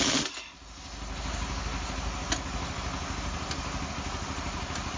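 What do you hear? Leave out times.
Heavy-duty impact wrench hammering on a truck wheel's lug nuts in repeated bursts, stopping and starting many times, over a steady mechanical running noise.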